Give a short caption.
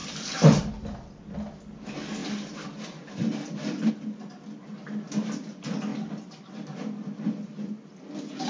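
Kitchen tap running into a stainless steel sink while metal pots and pans knock and clink against the steel as a pot is rinsed. Separate clanks come first.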